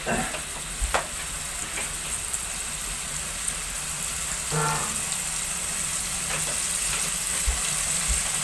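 Pork chunks starting to sizzle in hot oil in a non-stick pot, a steady frying hiss that slowly grows louder as the meat sears.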